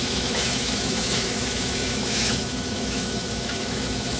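Masala sizzling in a kadhai while chopped boiled eggs are stirred through it with a wooden spatula: a steady frying hiss with the occasional soft stroke of the spatula.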